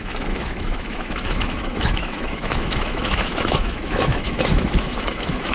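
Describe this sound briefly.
Bicycle rolling over a gravel dirt track, tyres crunching on loose stones, with the frame and handlebars rattling and knocking over bumps.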